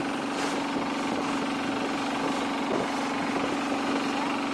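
Longtail boat's engine running under way at a steady speed: a loud, even drone with an unchanging hum.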